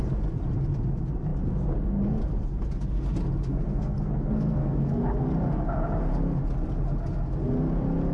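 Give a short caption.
A car's engine, heard from inside the cabin, being driven hard through an autocross course. The engine rises in pitch under acceleration several times and drops back between, over a constant low drone and road noise.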